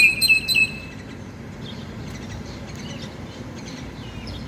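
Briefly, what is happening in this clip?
Starlings chirping.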